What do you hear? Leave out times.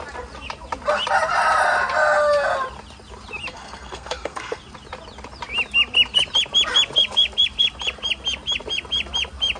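Muscovy ducklings peeping in runs of quick, high repeated calls, with short clicks of bills pecking grain against a metal basin.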